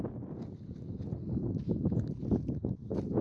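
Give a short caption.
Footsteps walking along a muddy, stony dirt track, with irregular scuffs and swells of noise.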